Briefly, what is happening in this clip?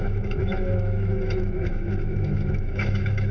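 Renault 5 race car's engine heard from inside the cabin, running with a steady drone at fairly constant revs.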